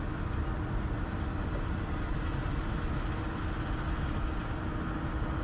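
Steady low rumble of engine noise with a faint held hum in it.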